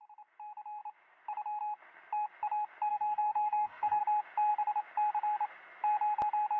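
A single beeping tone keyed on and off in short and long pulses, like Morse code, over a steady hiss of radio static, with one sharp click about six seconds in.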